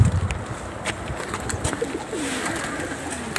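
Domestic pigeons cooing softly in low, wavering calls, near the start and again around the middle. A few light clicks come in between.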